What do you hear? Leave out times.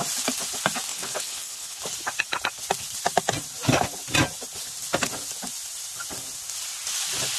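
A knife chopping sheets of fish cake on a cutting board: quick sharp taps in bunches.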